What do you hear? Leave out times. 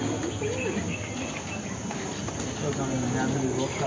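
Steady, high-pitched insect chirring, with faint voices underneath.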